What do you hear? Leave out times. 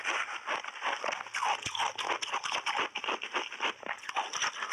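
Shaved ice coated in matcha powder being bitten and chewed close to lapel microphones: a dense, continuous crunching crackle.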